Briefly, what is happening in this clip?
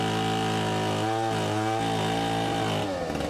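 Old Stihl 090, a large two-stroke chainsaw, running at full throttle while cutting through a bundle of firewood logs. Its note dips sharply several times as the chain bogs down in the wood.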